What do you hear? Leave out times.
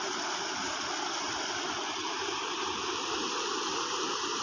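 Water rushing steadily over a low concrete weir.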